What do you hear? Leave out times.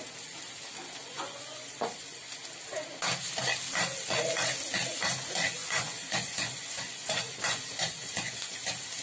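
Chopped garlic and onion sizzling in a little oil in a stainless steel wok.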